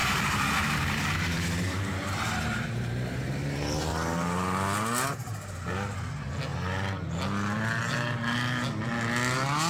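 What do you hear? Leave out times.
Drift cars on track, their engines revving up and down again and again as they slide past, with tyres skidding.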